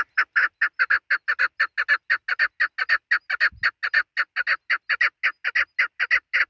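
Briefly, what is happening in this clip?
Chukar partridge calling.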